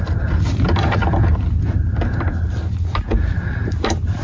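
Soft clicks and scraping of plastic bulb holders being twisted and pushed into the back of an instrument cluster's circuit board, with a few sharper clicks in the second half, over a steady low hum.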